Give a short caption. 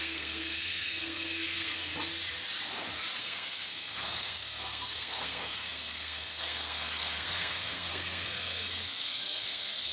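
A high-pressure washer jet spraying water onto and into a motorcycle fuel tank: a loud, steady hiss of spray with a low hum underneath. Its tone shifts a few times as the jet moves over the tank.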